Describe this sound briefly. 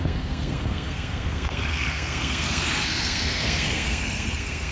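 Wind rumbling on the microphone over road traffic.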